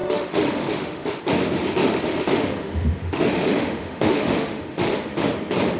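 School marching band drums beating the march in a run of loud, sharp strikes.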